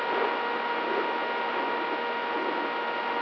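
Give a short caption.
Onboard recording of a small electric flying wing in flight: the brushless motor (DYS Fire 2206 2300KV) and its 6x4 propeller give a steady high whine at an even throttle, over a rushing, fluttering air noise.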